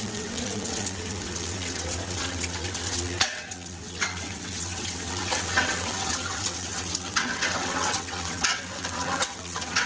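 Cumin seeds and dried red chillies sizzling and crackling in hot oil in an aluminium pot as a tadka tempering. A long metal ladle stirs them and clicks against the pot a few times, over a steady low hum.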